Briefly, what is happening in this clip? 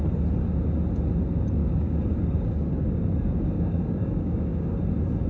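Steady cabin noise of an Airbus A320 heard from a window seat: an even, loud low drone of the engines and airflow that holds level with no spool-up or change.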